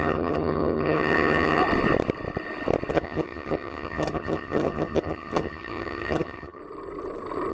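Mountain bike ridden over a rough grassy track, heard from an action camera mounted low on the bike: a steady rush of wind and tyre noise with frequent knocks and rattles as the bike goes over bumps, easing off briefly about six seconds in.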